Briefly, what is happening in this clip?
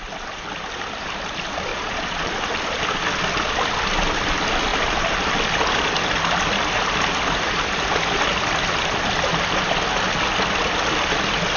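Shallow forest stream running over rocks.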